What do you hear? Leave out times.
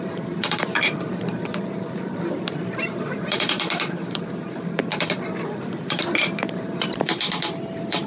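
Wooden mallet striking the handle of a wood chisel in quick bursts of several blows with short pauses between, as the chisel chops a notch into a wooden chair part.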